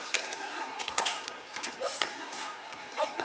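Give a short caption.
Pickleball rally.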